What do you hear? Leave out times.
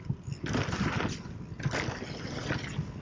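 Mountain bike descending a rough dirt trail at speed: rumbling tyre noise and rushing wind noise, with frequent knocks and rattles from the bike over bumps, rising and falling in level with a few brief quieter gaps.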